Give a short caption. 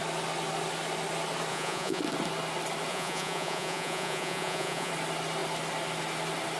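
Steady mechanical hum.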